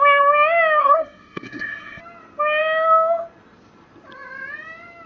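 Male cat yowling three times, each a long drawn-out call of about a second, the last one quieter. These are mating yowls, made while he mounts a stuffed toy.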